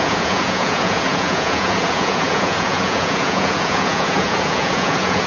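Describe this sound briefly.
Small waterfall tumbling over stepped rock ledges into a shallow creek: a steady rush of falling water.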